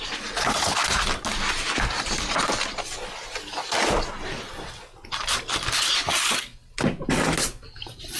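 Sheets of paper sliding and rustling across a cutting mat, with a few light knocks as a clear acrylic ruler is handled and set down on the paper, the sharpest near the end.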